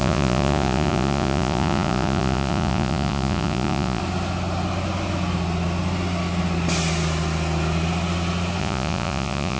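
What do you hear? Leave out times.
Diesel engine of a timber-laden Tata 4x4 truck pulling up a steep, muddy slope.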